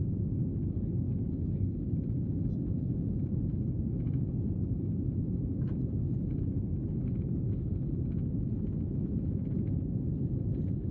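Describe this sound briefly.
Jet airliner rolling along the runway, heard from inside the cabin: a steady low rumble of engines and wheels, with a few faint clicks.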